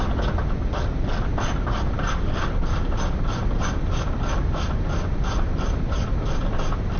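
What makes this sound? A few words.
ratchet wrench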